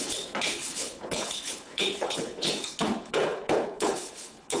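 A large cardboard sheet slapped by hand like a drum, a steady beat of sharp slaps about two a second.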